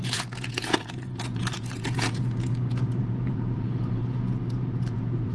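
Silvery foil wrapper of an Upper Deck basketball card pack crinkling and tearing open in the first two seconds, then a few faint ticks as the cards are handled, over a steady low hum.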